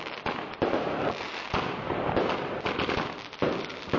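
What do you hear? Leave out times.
Consumer fireworks fused together, firing in rapid succession: roughly a dozen sharp bangs of shells bursting, over a continuous crackle and hiss of sparks.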